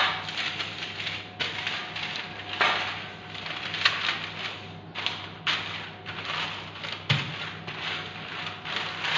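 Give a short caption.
Wooden rolling pin rolling shortcrust pastry dough between sheets of baking paper on a stone worktop: repeated rustling and crinkling of the paper with soft knocks of the pin, as the dough is rolled out.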